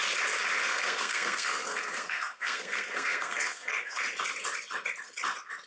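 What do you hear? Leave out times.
Audience applauding.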